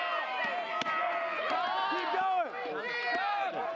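Axe blows chopping into a squared yellow-poplar log, about one a second, under several spectators shouting encouragement.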